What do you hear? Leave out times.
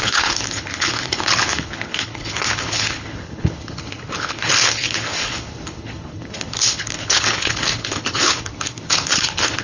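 Foil card-pack wrappers being torn open and crinkled by hand, with the cards inside slid out and handled between tears.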